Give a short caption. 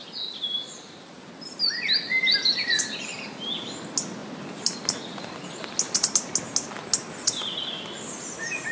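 Birds chirping and trilling in short phrases, with sharp clicking notes now and then, over a steady low background hiss, like a dawn chorus.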